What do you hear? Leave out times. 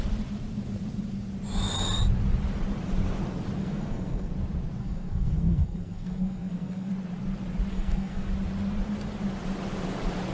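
Rushing ocean surf ambience that swells and eases.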